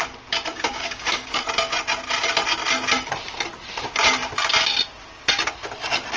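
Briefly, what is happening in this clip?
Metal hand tool clinking and knocking against the aluminium finned heat sink of an industrial soft starter as its fasteners are undone: a run of irregular sharp clicks and clanks.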